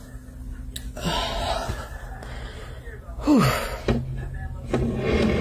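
A woman's breathy exhales and one falling sigh, with a few small clicks as a phone is handled, over a faint low steady hum.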